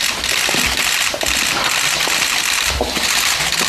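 Many press cameras' shutters clicking rapidly and continuously, overlapping one another, with a few dull low thuds underneath.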